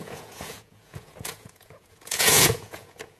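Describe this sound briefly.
Rustling and crinkling of things being handled and moved right next to the phone's microphone, in irregular bursts.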